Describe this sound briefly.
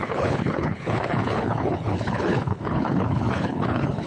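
Moving passenger train heard from an open coach door or window: steady running rumble of wheels on rails with many short clicks and knocks, and wind buffeting the microphone, as it crosses a steel truss bridge and runs onto plain track.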